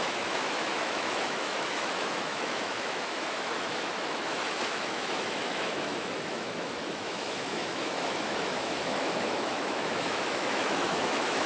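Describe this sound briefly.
Ocean surf breaking and washing over the shore, a steady rushing noise.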